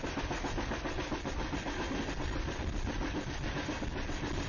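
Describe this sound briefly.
Steam train running along the rails, a steady rumble with strong low end.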